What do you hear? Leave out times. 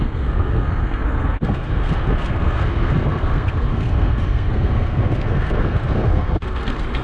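Wind buffeting the microphone of a camera on a moving mountain bike, over the rumble of its tyres on asphalt, with now and then a light click or rattle.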